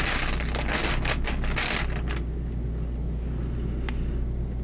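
A deck of cards being shuffled by hand: a quick run of papery clicks and flutters for about two seconds, then it stops, with one faint click near the end.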